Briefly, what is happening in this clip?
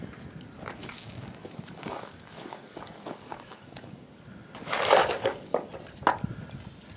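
Pieces of split firewood knocking and clattering as they are set down by hand and stacked around a small fire, with shuffling and footsteps on gravelly dirt. A handful of sharper knocks stand out.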